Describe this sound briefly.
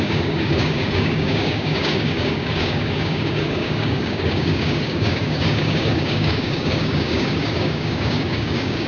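Children's park ride train running, heard from inside its open carriage: a steady rumble with repeated clacks.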